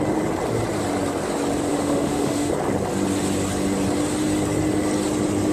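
Jet ski engine running at a steady pitch, with rushing wind and water noise over it.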